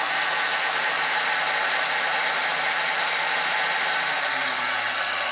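Dell Dimension 2400 desktop's CD drive making its recurring fault noise, a loud, steady mechanical whir. Near the end a low hum falls in pitch as the power button is held to force the machine off and the noise starts to wind down.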